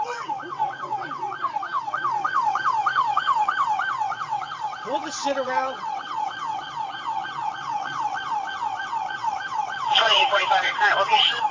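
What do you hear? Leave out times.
Police car sirens in a fast yelp, sweeping rapidly up and down without a break.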